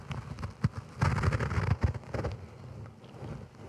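Clothing rustling against a clip-on lapel microphone, with a few knocks; loudest from about one to two and a half seconds in, then fading.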